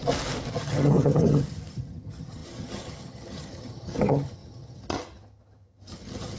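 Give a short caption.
Bag of sand in a plastic tube being handled and torn open: plastic crinkling and rustling with a few louder knocks and thuds.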